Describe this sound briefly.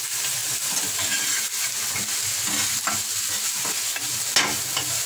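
Radish greens and shrimp frying in oil in a frying pan: a steady sizzle while a spatula stirs and scrapes them, with occasional sharp taps of the spatula on the pan.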